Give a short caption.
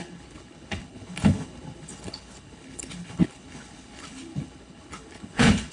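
Kitchen handling sounds: a few soft knocks while brown sugar is crushed by hand over a plastic container.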